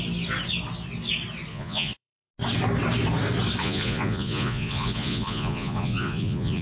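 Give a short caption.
Small birds chirping continuously in the background.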